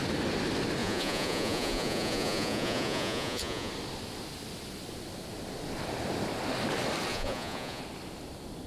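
Ocean surf breaking and washing up a sandy beach: the wash surges about a second in, then slowly dies away. A single sharp click comes about three and a half seconds in.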